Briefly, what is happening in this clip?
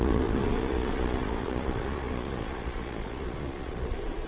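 Airbus A330-300's Rolls-Royce Trent 700 turbofans at takeoff power as the airliner rolls down the runway and lifts off.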